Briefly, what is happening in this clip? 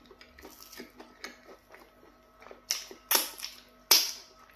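Close-up eating sounds from a person eating pounded yam fufu with slimy okra soup by hand: many small wet mouth clicks and lip smacks while chewing.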